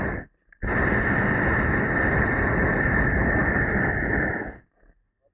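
Hot air balloon's propane burner firing in blasts: a steady rush with a high tone through it. It cuts off about half a second in, fires again a moment later for about four seconds, then stops abruptly.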